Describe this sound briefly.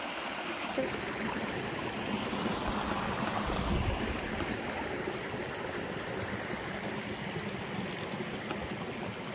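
Small waterfall and creek water running steadily over rock ledges, a continuous rushing and trickling.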